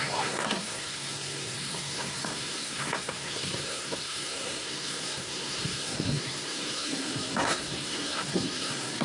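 Woodworking workshop machinery running with a steady hiss and low hum, broken by several sharp knocks, the loudest about three-quarters of the way through.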